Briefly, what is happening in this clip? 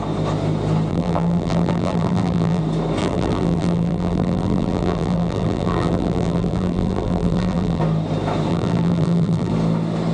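Engine of heavy equipment running at a steady speed under load, a constant drone that holds one pitch throughout, with a continuous rough rattling and scraping noise over it.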